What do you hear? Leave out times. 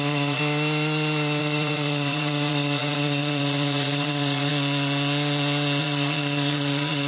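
Husqvarna 395XP two-stroke chainsaw running at full throttle on wood.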